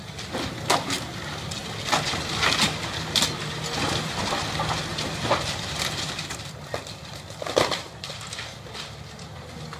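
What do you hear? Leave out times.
Caterpillar tracked excavator's diesel engine running steadily while its bucket tears into a brick barn's wall and clay-tile roof, with sharp cracks and crashes of breaking masonry and tiles at irregular intervals.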